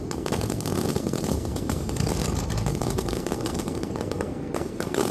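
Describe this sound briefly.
Aerial firework shells bursting so densely that their bangs run together without a break.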